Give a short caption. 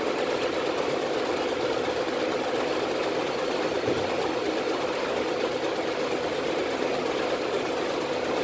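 Tajima multi-needle commercial embroidery machine running steadily, its needle stitching through the fabric of a backpack, with an even mechanical hum.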